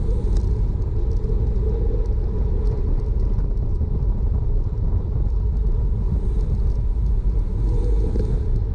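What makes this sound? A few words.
wind noise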